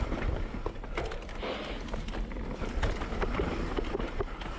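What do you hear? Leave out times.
Downhill mountain bike rolling fast over a rough dirt trail: a continuous tyre and rolling noise full of quick knocks and rattles.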